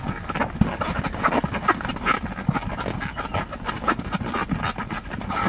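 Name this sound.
clicking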